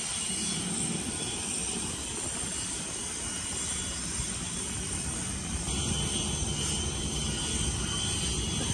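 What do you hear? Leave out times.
Steady jet turbine noise.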